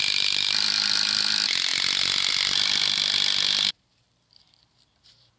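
Cordless power driver running steadily, driving screws through the rungs of a cedar log ladder. It stops abruptly about three and a half seconds in.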